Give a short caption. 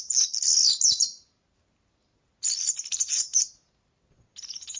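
European serin singing.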